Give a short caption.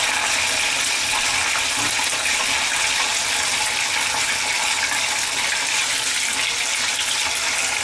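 Breaded chicken deep-frying in a pan of hot oil.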